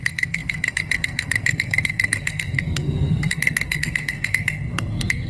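Toy drummer doll beating its small drum with two sticks: rapid, even tapping with a ringing note on each strike over a low hum. It stops about five seconds in after a few last taps.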